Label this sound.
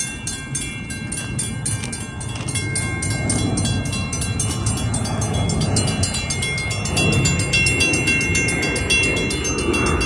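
crossing bell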